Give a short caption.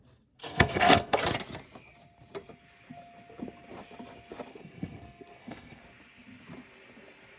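Dishes and cutlery clattering and clinking.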